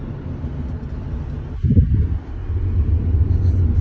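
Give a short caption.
Steady low road and engine rumble of a car being driven, heard from inside the cabin.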